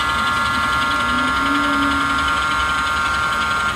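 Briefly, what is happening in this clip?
Sound-equipped N-scale diesel switcher running as it moves, its engine sound playing from a small speaker.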